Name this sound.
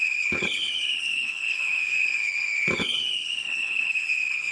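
firework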